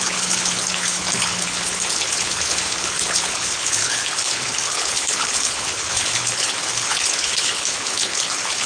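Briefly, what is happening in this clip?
Steady rain falling on a muddy puddle, with many individual drops splashing into the standing water.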